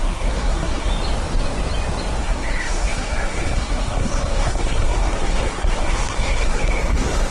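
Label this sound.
birds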